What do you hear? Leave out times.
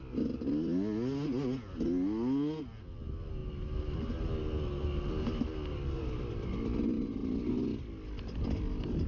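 Dirt bike engine heard from on board, revving up and down over and over as the throttle opens and closes and gears change, with rattles and knocks from the bike crossing a rough, rutted track.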